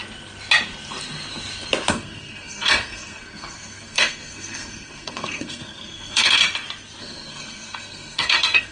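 Metal spoon clinking and scraping against a stainless steel ring mould while crushed potato is spooned and pressed into it: scattered sharp clinks, with short rattling runs about two-thirds of the way in and near the end.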